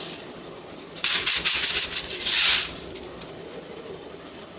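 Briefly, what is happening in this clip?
Chef's knife chopping raw shrimp on a wooden cutting board: a fast run of chops.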